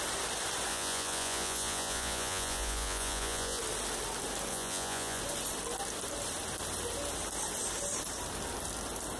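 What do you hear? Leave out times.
Steady patter of falling water, like rain on leaves and hard surfaces.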